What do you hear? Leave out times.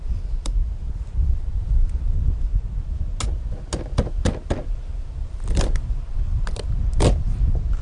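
Sharp clicks and cracks as a spiny lobster's shell is cut and broken apart with a knife on a wooden cutting board, over a low wind rumble on the microphone.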